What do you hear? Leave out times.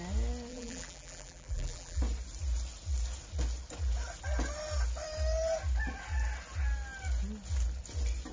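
Spaghetti in a creamy sauce being stirred and tossed with a silicone spatula in a non-stick frying pan, with a soft sizzle.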